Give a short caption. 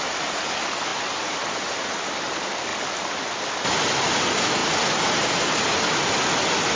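Whitewater rapids rushing over and between boulders.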